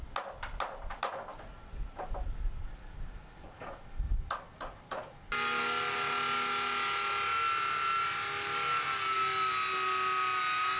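A series of sharp knocks on old wooden planks. About five and a half seconds in it gives way abruptly to a steady motor whine with hiss, which cuts off at the end.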